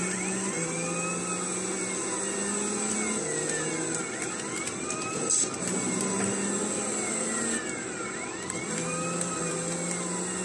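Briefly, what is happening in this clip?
Driving-game chase audio: police sirens wailing, their pitch rising and falling over and over with several overlapping, over a car engine running.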